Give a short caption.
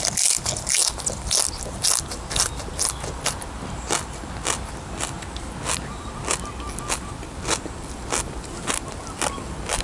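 A person chewing and crunching a meal of blanched cockles and raw vegetables close to the microphone.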